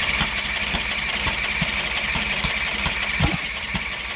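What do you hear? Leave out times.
A 20 hp Briggs & Stratton V-twin being cranked over by its electric starter on a cold start with the choke on, not catching, with a few irregular low thumps as it tries to fire. The owner puts the refusal to start down to a spark problem.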